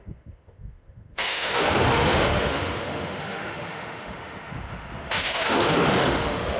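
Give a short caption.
Heavy weapons fire.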